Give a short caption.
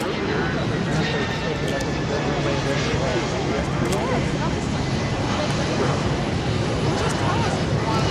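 Twin turbofan jet engines of an Air Force C-20 (Gulfstream III) rolling along the runway after landing.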